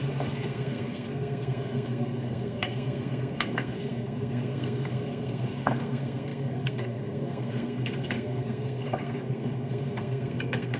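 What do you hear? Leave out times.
A wooden spoon stirring chunks of meat in sauce in a stainless steel pot.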